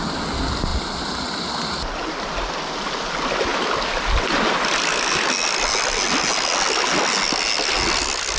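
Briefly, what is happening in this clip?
Click-pawl fly reel (Hardy Marquis Salmon) ratcheting as line is wound in, over the rush of the river. The sound gets louder through the stretch.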